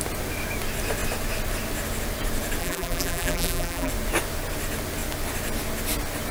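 Fine steel nib of a Penbbs 456 fountain pen faintly scratching across notebook paper as words are written, over a low steady hum.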